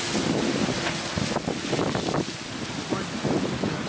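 Wind buffeting the microphone over the rush of surf breaking against a seawall.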